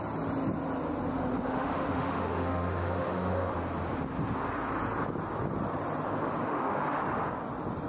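Steady vehicle engine drone over a constant rush of traffic-like noise. The low engine tone fades out about halfway through, and the rushing noise swells slightly near the end.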